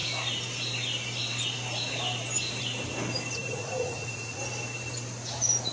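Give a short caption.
Forest bird ambience.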